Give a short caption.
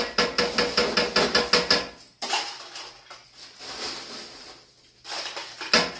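A cooking spoon knocking rapidly against the rim of a stainless-steel pan to shake off sauce, in two runs of quick taps.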